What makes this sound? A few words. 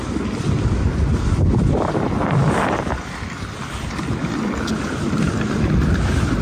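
street noise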